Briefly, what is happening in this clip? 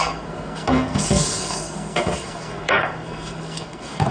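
Chef's knife slicing garlic cloves on a cutting board.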